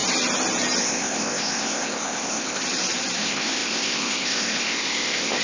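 Steady, even hiss of room background noise, with no distinct sounds standing out from it.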